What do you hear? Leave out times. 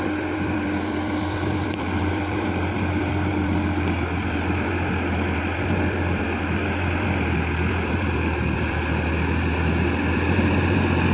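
Sonalika DI-50 RX Supreme tractor's diesel engine running steadily as the tractor drives closer, growing louder as it nears.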